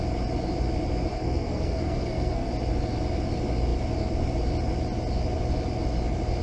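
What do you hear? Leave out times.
Steady outdoor background noise: a low rumble and a hiss, with a faint steady hum over them.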